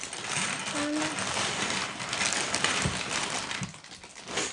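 Plastic bag crinkling as small plastic K'nex pieces are shaken out of it, clattering onto a pile of parts; it quietens about four seconds in.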